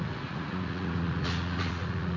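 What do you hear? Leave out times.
Toro Recycler walk-behind lawn mower's small engine running steadily under mowing load, a constant drone with a slight wavering in pitch.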